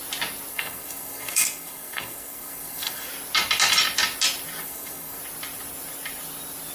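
Light metallic clicks and taps as dome-head nuts are hand-tightened on the light fitting's threaded studs, a few scattered ones and then a quick flurry about three seconds in.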